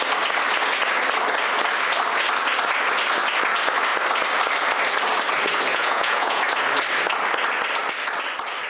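Audience applauding in a small room, a dense patter of many hands clapping that dies away near the end and then cuts off.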